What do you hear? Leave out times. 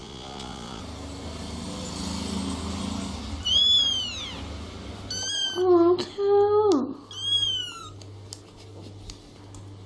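Kittens meowing.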